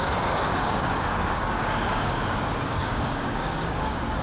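Road traffic noise on a busy street: a steady rush of vehicles passing, slowly fading.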